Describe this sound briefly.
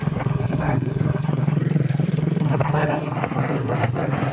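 Motorcycle engine running steadily under way, with wind and road rattle over it.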